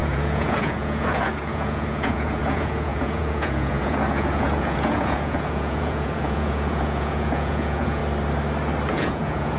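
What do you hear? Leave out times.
Komatsu PC75UU mini excavator's diesel engine running under load as the machine tracks and slews, with a scatter of sharp metallic clanks from the undercarriage.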